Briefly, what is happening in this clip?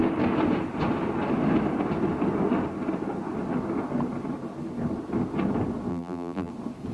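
Thunder from a nearby lightning strike.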